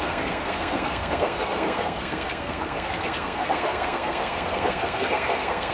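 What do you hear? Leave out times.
Passenger train running along the track: a steady, continuous noise of wheels on rails.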